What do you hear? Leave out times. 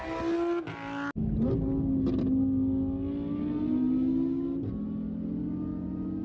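Sports car engine under hard acceleration.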